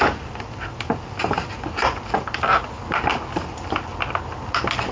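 Clear plastic clamshell packaging being handled in the hands: scattered crackles and clicks, the sharpest just after the start and about two seconds in.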